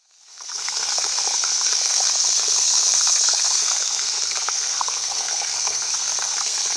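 Steady rush and trickle of running stream water, fading in over the first second.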